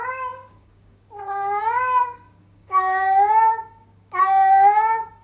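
A domestic cat meowing four times in a row. Each meow is drawn out, almost a second long, with a slight rise and fall in pitch, about one every second and a half.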